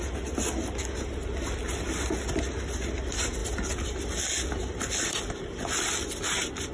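A Cordura nylon bottle pouch being handled and turned over: soft fabric rustles and scrapes with a few light knocks, more of them in the second half.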